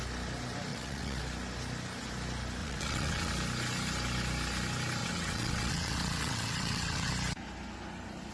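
A sewer-cleaning vacuum truck's engine running steadily. After a cut about two and a half seconds in, a small engine-driven portable water pump runs louder, pumping floodwater out through its hoses. Near the end, after another cut, a steady engine hum goes on more quietly.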